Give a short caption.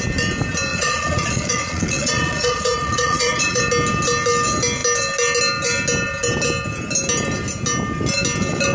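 Many cowbells on a herd of walking cattle clanging together without pause, bells of many different pitches ringing over one another.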